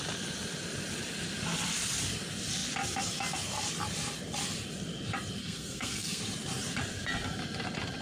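Butter sizzling and spitting in a small aluminum pan on a propane camp stove, over a steady hiss, with a series of light metal clinks as the pan is shifted on the burner grate by its handle.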